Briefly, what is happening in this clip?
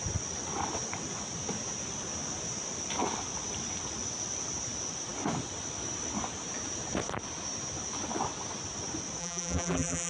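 Steady high-pitched drone of insects with occasional short bird chirps and a few sharp splashes as a man wades through a shallow stream.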